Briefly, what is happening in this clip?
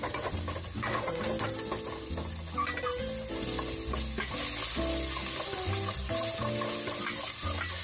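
Garlic sautéing in hot oil in a pan: a steady sizzle, with the utensil scraping and tapping against the pan as it is stirred.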